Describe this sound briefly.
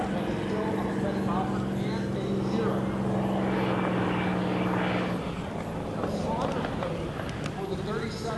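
Supermarine Spitfire Mk IX's Rolls-Royce Merlin V12 engine running at a steady low-power note as the fighter comes in to land with its gear down.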